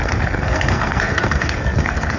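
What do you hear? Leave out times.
Wheels of a hand-pushed delivery cart rattling steadily as it is rolled over brick paving.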